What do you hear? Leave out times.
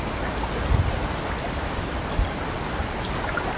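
Steady rush of a river current flowing over shallows and around snags.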